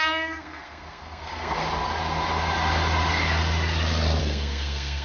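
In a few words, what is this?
passenger train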